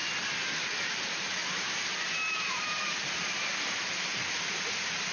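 Steady rush of water pouring from pool fountains, mushroom-shaped umbrella fountains spilling into a shallow wading pool.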